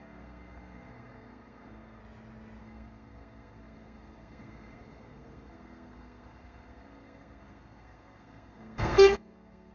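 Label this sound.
truck horn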